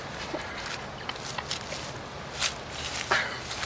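Scattered soft crunches and rustles of movement on wet, leaf-strewn mud, as a sneaker stuck deep in the mud is reached for and tugged.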